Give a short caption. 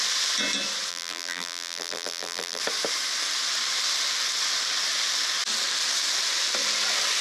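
Sausage, onion and peppers sizzling steadily in a Staub enamelled cast-iron pot as flour is spooned over them for thickening.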